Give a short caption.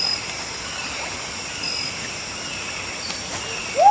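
Wild animals calling over a steady high insect drone.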